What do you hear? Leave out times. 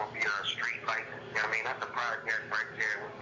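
A man talking on without pause in an interview; the recogniser caught no words, so his speech is unclear.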